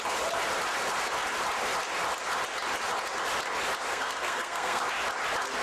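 Audience of a few dozen people applauding, dense and steady clapping.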